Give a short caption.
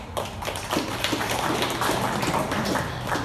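Audience applauding.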